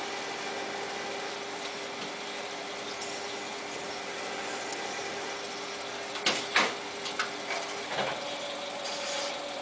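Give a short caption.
Jet TL-25 turret lathe running on 12L14 steel.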